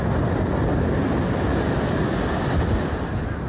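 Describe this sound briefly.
Ocean surf washing up a sandy beach, with wind rumbling on the microphone.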